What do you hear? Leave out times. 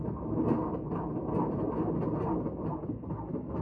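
Fetal heartbeat heard through an ultrasound machine's Doppler, played loud over room speakers: a rapid, rhythmic whooshing pulse.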